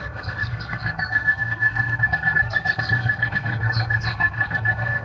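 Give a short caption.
Outboard motor running steadily, driving a wooden boat along, with a constant high whine over a low drone.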